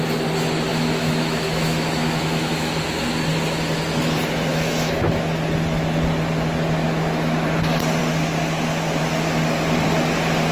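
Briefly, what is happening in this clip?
Aquarium pump humming steadily, with an even hiss of moving water and bubbles.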